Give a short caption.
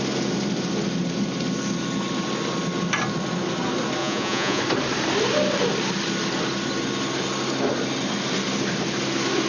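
Fishing boat's engine running steadily under a constant wash of water noise from the churning wake, with a few sharp clicks of gear.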